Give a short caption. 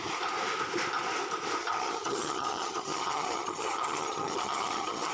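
Hand-operated garlic grading machine being worked: garlic rattling and knocking over its metal mesh screen in a continuous clatter.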